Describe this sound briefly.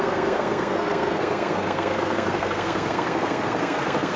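Medical helicopter descending overhead to land.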